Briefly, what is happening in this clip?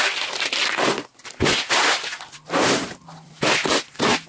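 Woven polypropylene sack rustling and crinkling in irregular bursts as it is handled and held open.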